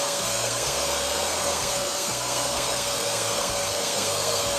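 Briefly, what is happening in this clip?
Samsung SC4140 canister vacuum cleaner running, its floor nozzle working over carpet.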